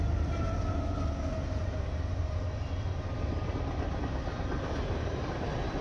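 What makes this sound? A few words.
freight train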